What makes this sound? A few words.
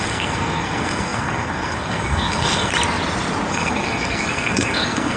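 fence stake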